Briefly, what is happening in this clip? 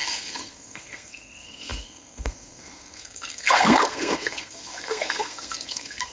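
Water sloshing and dripping as a person moves and works with their hands in a shallow stream.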